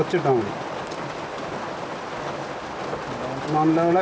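Caramelizing sugar syrup with almonds in a frying pan, sizzling steadily. A woman's voice talks briefly at the start and again near the end.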